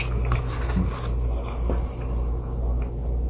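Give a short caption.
Close-miked chewing of marinated pork ribs (dwaeji galbi), with frequent short smacks and clicks, over a steady low hum.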